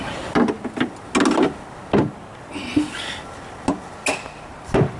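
Engine cover of a Yamaha 40 hp Enduro outboard being pressed down and latched into place: a string of sharp knocks and clacks, about eight of them.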